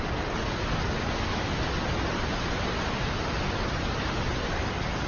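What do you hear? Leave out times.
Waterfall: a large volume of water falling into a plunge pool, making a steady, unchanging rush.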